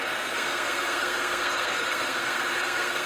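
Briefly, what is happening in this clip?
Mercedes-Benz M272 3.5-litre V6 idling steadily.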